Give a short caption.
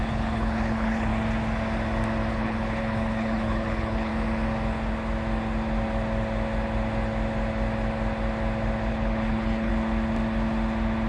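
Diesel engine of a 22 m aerial platform truck running steadily to drive the hydraulics as the boom lifts the basket: a continuous humming drone with a low, fast pulse.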